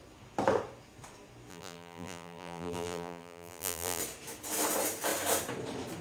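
Kitchen clatter: dishes and utensils being handled and set down, with a few scattered knocks, a run of clinking in the second half and one sharp, louder knock near the end.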